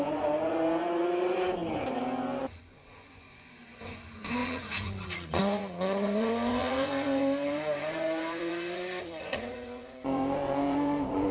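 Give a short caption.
BMW M3 hillclimb race car driven hard: the engine revs climb and fall again and again through shifts and corners, with tyres squealing in places.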